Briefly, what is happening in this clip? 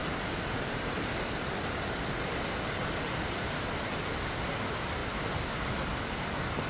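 Swollen, muddy floodwater rushing steadily.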